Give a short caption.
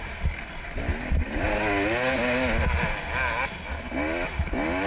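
Dirt bike engine revving up and down over and over as the rider works the throttle and gears along a rough trail, with knocks from the bike over bumps.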